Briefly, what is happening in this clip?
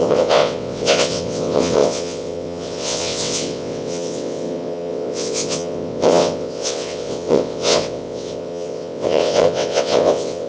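Rusty steel hook clip handled on a hard surface: scattered metallic clinks and short rattles.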